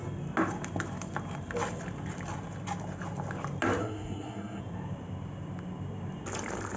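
Wooden spatula stirring thick masala paste frying in oil in a kadhai, over a soft steady frying sizzle, with small scrapes and clicks. The spatula knocks sharply against the pan twice, just under half a second in and again, louder, about three and a half seconds in.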